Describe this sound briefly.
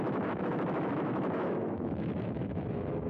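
Loud, continuous drone of WWII piston-engine warplanes, its pitch sliding up and down as aircraft pass and manoeuvre. The sound is dull and cut off in the highs, as on an old film soundtrack.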